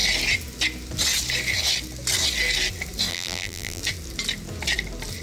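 Cut boiled tripe and offal frying and sizzling in a clay pot as they are stirred and scraped with a wooden spoon through the oil and spice tempering, in repeated strokes.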